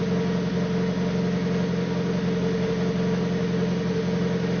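Turbocharged 2000 Honda Civic EX's four-cylinder engine idling steadily.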